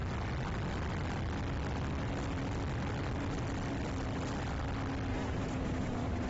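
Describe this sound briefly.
A 2021 Kawasaki Ninja 400's parallel-twin engine running at a steady cruise under way, heard from the rider's seat over a heavy low rumble of wind and road noise.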